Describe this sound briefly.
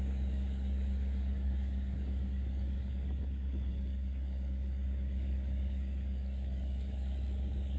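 John Deere 9400 tractor's large six-cylinder diesel engine running hard, pulling a loaded hydraulic scraper through dirt.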